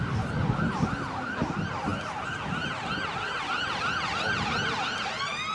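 Emergency vehicle siren sounding in a fast yelp of about three rises and falls a second, switching about five and a half seconds in to a slow rising wail.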